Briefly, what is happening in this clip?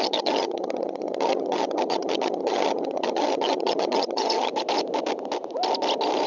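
Steady rushing hiss from an outdoor nest camera's live audio feed, broken by many brief dropouts.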